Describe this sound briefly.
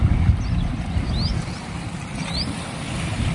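Wind buffeting the microphone as a wavering low rumble.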